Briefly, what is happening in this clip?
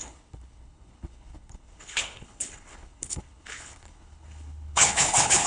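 Airsoft rifle firing on full auto.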